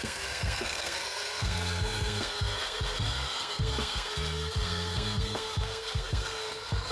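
Electric gear motor of a homemade remote-control pickup truck running, a steady whine with a grinding, rattling gear noise as the truck drives across sand.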